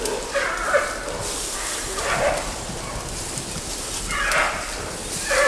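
Wild giant pandas calling in the mating season: about four short calls spaced a second or two apart over a faint steady hiss. These are the growls of males gathered around a female.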